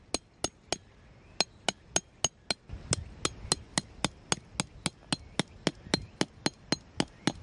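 A hammer driving a metal tent peg into gravelly ground: a steady run of sharp, ringing metallic taps, about three or four a second, with a short pause about a second in.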